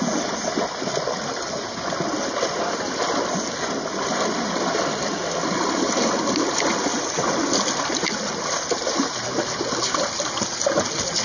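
Water moving and splashing as Asian elephants wade and bathe in a shallow river, with a few sharp clicks, the loudest about eight seconds in.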